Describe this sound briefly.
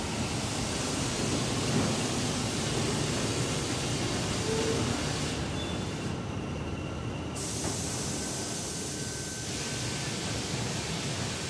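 Industrial machinery of a melamine paper laminating line running with a steady low drone and rumble.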